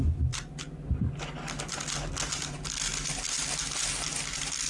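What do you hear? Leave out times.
3x3 speedcube being turned fast: long runs of rapid plastic clacking as the layers snap round, over a steady low hum.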